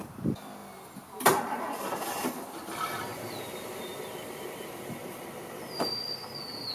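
1963 Ford Thunderbird's V8 idling quietly, heard from a distance, as the car sits about to back out of a gravel driveway. A sharp knock about a second in is the loudest sound, and two high whistles falling in pitch come in the middle and near the end.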